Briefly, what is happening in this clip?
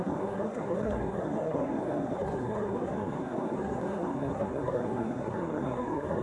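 Steady road and tyre noise heard from inside a car cruising at highway speed, with a faint high steady tone running under it.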